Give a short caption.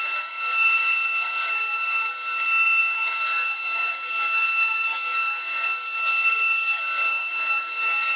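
CNC router spindle running at about 20,000 RPM with a steady high-pitched whine, its 1/2-inch ball-nose bit cutting the finishing pass on a turning Douglas fir blank with a hiss of cutting.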